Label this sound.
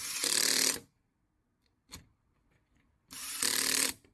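power drill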